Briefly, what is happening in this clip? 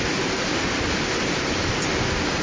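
Steady wind buffeting the microphone.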